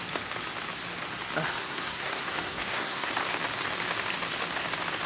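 Heavy rain pouring down and splashing onto a swimming pool's surface: a steady, even hiss.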